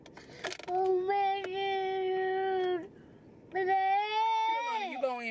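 A toddler's voice holding two long sung notes of about two seconds each; the second rises a little and then slides down at the end.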